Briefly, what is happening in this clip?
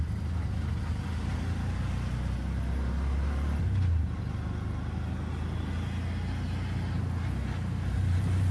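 CNG auto-rickshaw engine running as the vehicle drives along, heard from inside the open passenger cabin: a steady low drone that swells several times as the throttle is opened.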